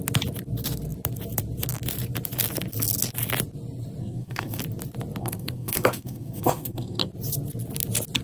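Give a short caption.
Foil and paper wrapping on a miniature toy gum pack being slit with a craft knife and peeled and torn by hand, as scattered crinkles, tears and small clicks.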